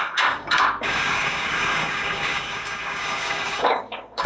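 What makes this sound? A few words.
ratchet binder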